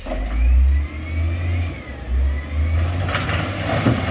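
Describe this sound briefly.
Heavy diesel construction machinery running and revving, with a whine that rises and falls.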